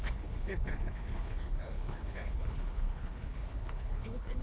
Total time about 36 min: recording divided in 4 sections: A, B, C, D. Here is the first: A.
24 May, 14:01